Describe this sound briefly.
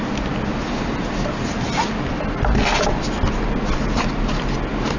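Hands handling small objects and packaging at a desk: scattered clicks, taps and scrapes.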